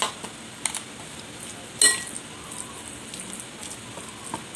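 A spoon clinking against a glass mixing bowl as potato salad is stirred: one sharp clink about two seconds in, with a few fainter taps around it.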